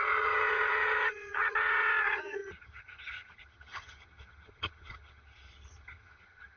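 Siberian husky howling: one long, steady howl with a short break about one and a half seconds in, cutting off about two and a half seconds in. It is followed by faint snuffling and clicks as the dog sniffs up close.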